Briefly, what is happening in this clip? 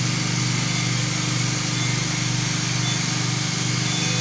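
Steady hum and hiss of running endoscopy equipment: fans and pumps in the endoscope tower.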